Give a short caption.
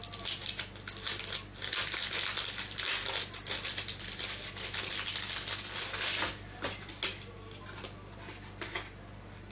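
Packaging crinkling and rustling as a small item is unwrapped by hand.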